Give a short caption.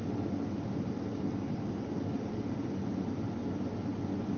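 Steady low hum and rumble of indoor room noise, like a ventilation or appliance hum.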